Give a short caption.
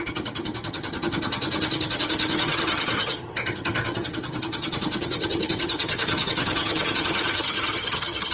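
Bowl gouge cutting a spinning wooden bowl blank on a wood lathe: a rapid, even ticking chatter of the tool on the wood.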